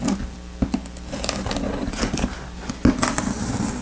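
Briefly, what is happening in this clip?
Folding knife slitting thick packing tape along a cardboard box's seam.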